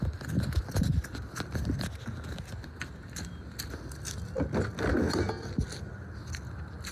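Handling noise from a phone being swung about: scattered clicks and rustles, with a louder rustling burst about four and a half seconds in and a sharp click just after.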